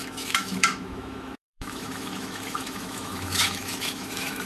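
A spatula stirring and scraping a wet spice paste in a karahi, with a few short scrapes over a light, wet sizzle. The sound cuts out briefly about one and a half seconds in.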